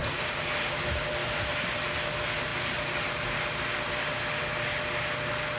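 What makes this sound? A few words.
floor buffer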